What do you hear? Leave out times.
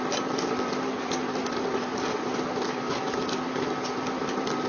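Crab pieces in coconut milk simmering in a wok, with many small pops and clicks throughout, over a steady hum.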